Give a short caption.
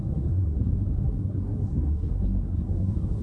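Car driving along a road: a steady low rumble of engine and tyres, with a faint hum that slowly shifts in pitch.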